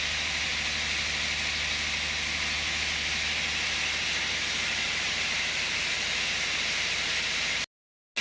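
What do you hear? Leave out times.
Large band sawmill running steadily as its blade rips a thick trembesi (rain tree) slab fed on the carriage.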